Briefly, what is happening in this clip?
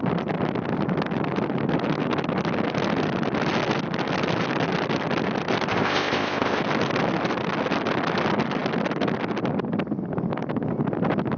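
Steady wind and road noise from a moving car, the wind buffeting the microphone.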